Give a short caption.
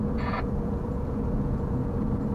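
Steady low engine and tyre rumble inside a moving car's cabin, picked up by a dashcam.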